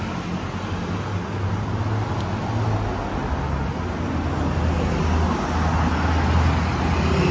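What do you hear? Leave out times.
Road traffic: cars driving past along the street one after another, the sound swelling and fading as each goes by over a steady low rumble of engines.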